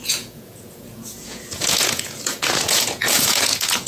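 A plastic potato-chip bag crinkling as it is handled close to the microphone: a brief rustle near the start, then a longer stretch of crinkling from about two seconds in, loudest near the end.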